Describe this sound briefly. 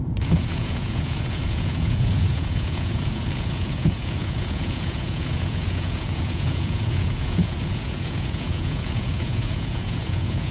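Heavy rain hitting a car's roof and windshield, with tyre spray and a low engine and road rumble, heard from inside the car.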